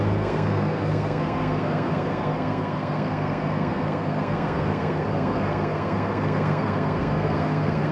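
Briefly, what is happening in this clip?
Olive oil mill machinery running steadily inside the factory: a loud, even mechanical drone with a constant low hum.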